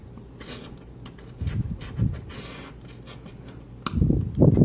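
Scratch-off lottery ticket being scratched in short strokes, its coating rasping off the winning-numbers panel. Dull low thuds come twice, the louder ones near the end.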